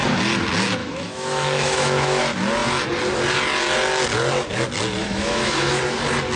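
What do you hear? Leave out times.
Monster truck engine revving: quick rising and falling blips.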